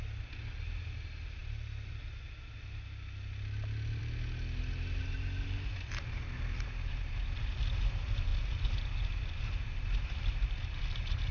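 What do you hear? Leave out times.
Motorcycle riding along a road, heard from the bike: a steady low rumble of engine and wind on the microphone.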